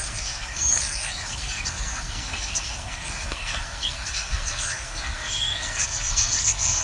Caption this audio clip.
Soundscapes > Nature
Morning ambience with starlings 11/15/2021
Morning ambience on a farm with starlings
field-recordings, birds, morning, starlings, country, farmlife